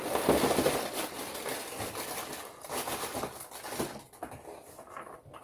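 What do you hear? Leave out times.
A spoon stirring and scooping through a bowl of Cinnamon Toast Crunch and Raisin Bran, with a crackling cereal rustle and the spoon clinking against the bowl. The rustle comes in two long spells.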